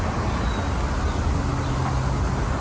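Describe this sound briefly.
Outdoor city ambience: a low steady hum of distant traffic with faint, scattered bird chirps.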